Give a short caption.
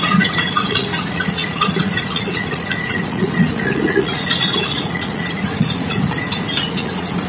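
Traffic stopped in a jam, heard from an auto-rickshaw: a steady low engine hum of idling vehicles with faint scattered clinks.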